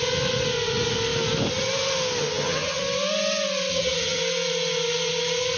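FPV quadcopter's electric motors and propellers whining in flight, the pitch wavering up and down as the throttle changes.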